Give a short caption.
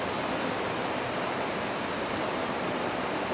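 Steady, unbroken rush of flowing and falling water in a water-treatment filtration unit.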